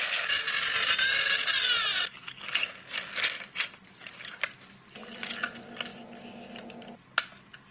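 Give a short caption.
Toy vehicles rolling on a concrete floor, a running scrape with a faint wavering whine, broken by scattered clicks and knocks as the plastic toys and small wooden logs are handled.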